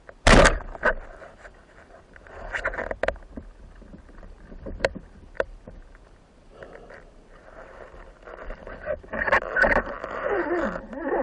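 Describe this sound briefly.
Underwater sound picked up through a camera housing during a breath-hold spearfishing dive.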